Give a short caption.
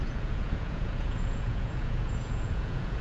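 Steady street traffic noise, with vehicles passing close by.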